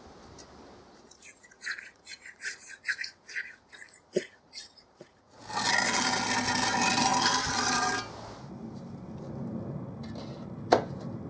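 Damp castable refractory scraping and tapping as it is poured from a plastic jug and worked into the furnace lining, as a quick run of short scrapes. About five and a half seconds in comes a loud buzzing for a couple of seconds, then a quieter steady noise and a single click.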